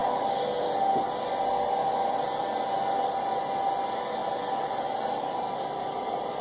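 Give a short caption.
Hand-held hair dryer running steadily.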